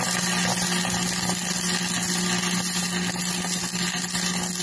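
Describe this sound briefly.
Stick (arc) welding with a 6013 electrode.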